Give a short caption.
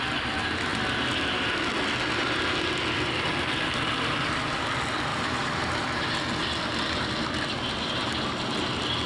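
Model train of tank cars running along the layout track.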